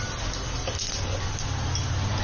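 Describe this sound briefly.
Mustard and cumin seeds crackling in hot oil in a steel kadhai during a tadka: scattered sharp pops.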